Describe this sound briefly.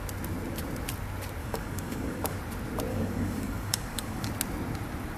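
Large bonfire of scrap wooden boards burning with a steady low rush.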